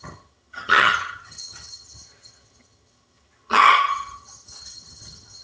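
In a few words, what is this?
dog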